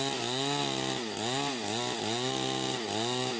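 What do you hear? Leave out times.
Stihl two-stroke chainsaw cutting into a tree trunk.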